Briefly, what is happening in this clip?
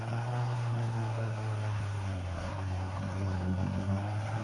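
Heavy diesel engine of an old Shaktiman army truck labouring under load, its pitch rising and falling with the throttle and gear changes.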